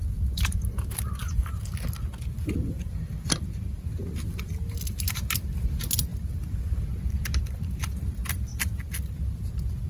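Scattered light clicks and crunches at irregular intervals from a steel muskrat trap being handled and bedded among sticks and bark on a log, over a low steady rumble.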